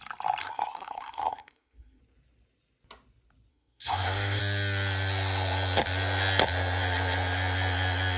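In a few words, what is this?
hand mixer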